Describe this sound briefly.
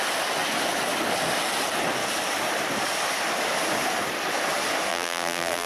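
Water rushing and splashing along the hull of a moving river ferry, a steady loud wash with some wind on the microphone.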